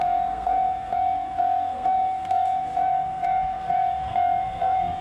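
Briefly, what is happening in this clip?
Japanese level-crossing warning bell ringing in a steady, even rhythm of repeated single-pitched dings, sounding while the barriers are down for an approaching train.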